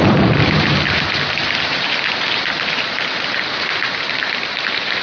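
Heavy rain pouring onto a flooded street, with many sharp ticks of drops striking water and hard surfaces. A loud thunderclap that broke just before is dying away over the first second.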